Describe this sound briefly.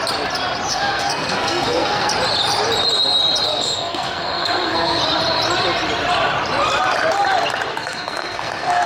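Basketballs bouncing on a hardwood-style court with a steady babble of players' and spectators' voices echoing in a large indoor hall, and brief high sneaker squeaks now and then.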